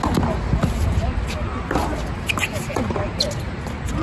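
Tennis rally: sharp racket strikes on the ball, three of them about a second and a half and a second apart, the first and last the loudest, with fainter ball bounces between.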